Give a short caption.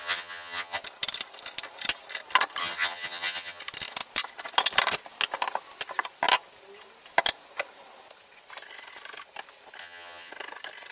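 Irregular metal clinks and rattles of threaded-rod clamps and their nuts being handled on a glued-up wooden board.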